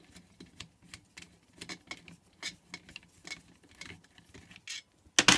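Light metallic clicks and ticks, a few a second at uneven spacing, as a screwdriver turns a bolt out of a diesel heater's burner assembly. A louder clatter near the end as the screwdriver is put down on the bench.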